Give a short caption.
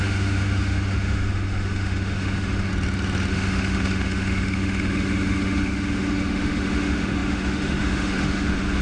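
Motor vehicle engines running steadily at road speed, with road and wind noise.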